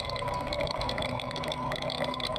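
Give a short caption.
Honda ATV engine running steadily as the quad rides over a grassy trail, heard on board with a constant engine drone.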